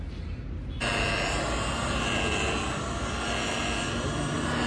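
Electric rotary car polisher with a pad starting suddenly about half a second in and then running steadily on the car's bonnet, a high whine in it swelling and fading every second and a half or so as the pad is worked over the paint. It is buffing a scratch-removing polish into the bonnet's paintwork.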